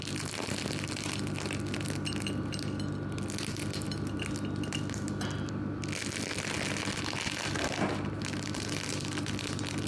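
Crispy Taiwanese donuts being torn apart by hand, the crumb-coated crust crackling and crunching on and off, with crumbs falling onto the plate. A low steady hum runs underneath.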